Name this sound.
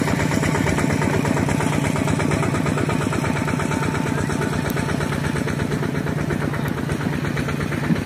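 engine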